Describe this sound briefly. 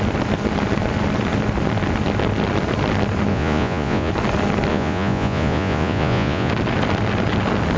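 DJI Phantom 2 quadcopter's motors and propellers running, a steady buzzing hum heard close up from the drone's onboard GoPro, with wind rushing over the microphone. The quadcopter is descending under automatic landing.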